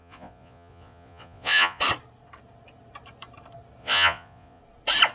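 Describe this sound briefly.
Pneumatic air ratchet tightening the 10 mm radiator mounting bolts. It starts with a series of short blips.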